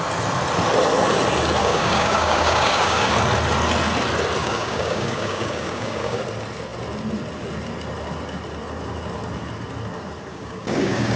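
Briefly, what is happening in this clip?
Hornby model of the Hogwarts Express locomotive 5972 Olton Hall running on its track: a steady whirr from its electric motor and a rattle of its wheels on the rails. It grows louder and quieter as it circles the layout.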